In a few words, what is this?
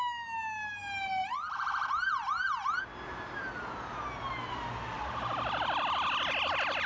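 siren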